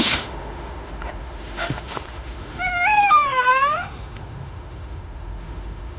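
Hokkaido dog whining in a drawn-out, wavering call of about a second, its pitch stepping up and then dipping down, a few seconds in. Near the start, a short loud burst of noise.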